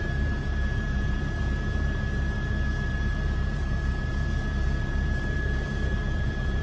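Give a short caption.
News helicopter's rotor and turbine noise heard from inside the aircraft: a steady low pulsing rotor beat under an even rush of noise, with a constant high whine.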